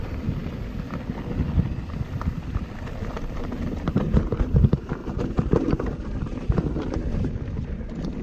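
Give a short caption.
Nukeproof Mega 297 mountain bike rolling over loose rocky gravel: tyres crunching and the bike rattling and clicking over the stones, with low wind rumble on the microphone.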